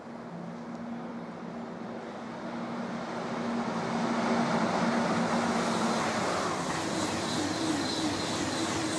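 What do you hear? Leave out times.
Eurostar Class 373 (e300) high-speed electric train passing through a station without stopping.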